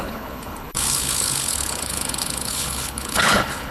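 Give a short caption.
BMX bike wheels knocking down onto a low skatepark box ledge several times.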